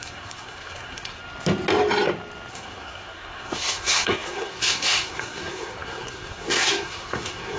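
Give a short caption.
Wooden spoon scraping and knocking against a nonstick frying pan as it stirs pieces simmering in liquid. The sound is a string of separate scrapes and knocks.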